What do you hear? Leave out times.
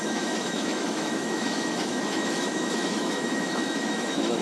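A train running: a steady, even rush of rail noise with a faint high whine held throughout.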